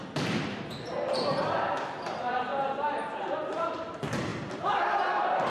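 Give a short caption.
Volleyball rally in a gymnasium: sharp hits of the ball, brief sneaker squeaks on the court floor and players calling out.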